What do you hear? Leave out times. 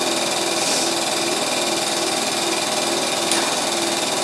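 Cine film projector running, its film-advance mechanism making a steady mechanical chatter with an even rhythm, and a few light clicks.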